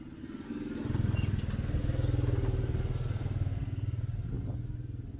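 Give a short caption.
A motor vehicle's engine passing close by.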